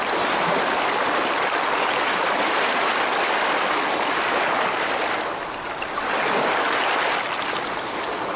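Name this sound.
ocean waves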